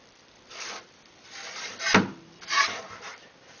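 A hand rubbing and pressing along the edge of a PET-taped glass build plate, heard as several short scraping rubs. About two seconds in comes one sharp crack, the sound of an ABS print's bond to the PET tape letting go.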